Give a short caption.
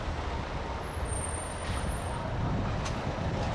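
Steady low rumble of city street traffic.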